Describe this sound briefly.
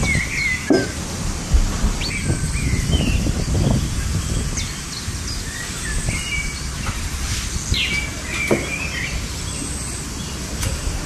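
Small birds chirping on and off.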